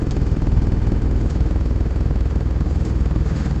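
Steady low hum of background noise, with no other distinct sound.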